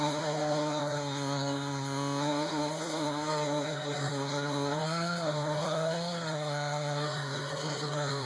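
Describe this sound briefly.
Jonsered 2091 93 cc two-stroke chainsaw on a mini mill, running steadily at high revs while ripping lengthwise through a pine cant with a low-profile rip chain. Its pitch wavers briefly a few times as the load in the cut changes.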